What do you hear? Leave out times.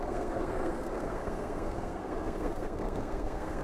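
Super73 electric bike ridden over a bumpy, cracked dirt trail: continuous rumble of the tyres on the dirt with the bike rattling over the bumps.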